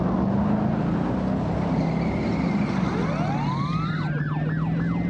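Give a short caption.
Police pursuit car engine running hard at speed.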